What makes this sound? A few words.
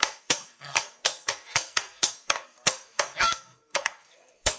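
clapping, dog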